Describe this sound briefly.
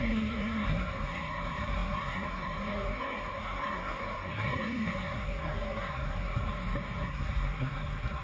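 BMW 328i's straight-six engine under load on a winding hill climb, its pitch rising and falling repeatedly as it accelerates and eases off between bends.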